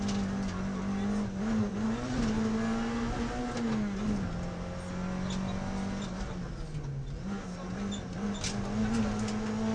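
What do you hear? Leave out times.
Peugeot 106 XSI rally car's four-cylinder engine heard from inside the cabin at speed, the pitch climbing under acceleration and dropping several times as the driver lifts off and changes gear. A few sharp clicks sound over the engine.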